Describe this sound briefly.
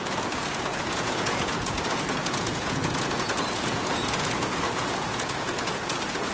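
Hailstorm: hail and rain striking surfaces as a dense, steady patter with many sharp individual hits.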